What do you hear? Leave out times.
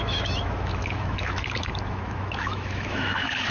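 Small splashes and drips as a hooked small fish is drawn across the water surface and grabbed by hand in the water.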